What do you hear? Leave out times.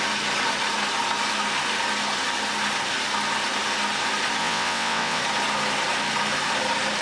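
Food processor motor running steadily at a constant pitch while olive oil is drizzled through the feed tube, emulsifying a chimichurri herb sauce.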